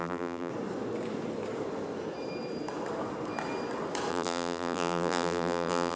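Celluloid-type table tennis balls being struck by rubber-faced paddles and bouncing on the table: sharp, ringing clicks. They are scattered at first and come in a quick back-and-forth rally from about halfway through.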